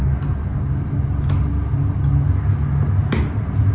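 Schindler hydraulic elevator car travelling down, a steady low hum and rumble from the car and its hydraulic drive. Faint ticks can be heard, with one sharp click about three seconds in.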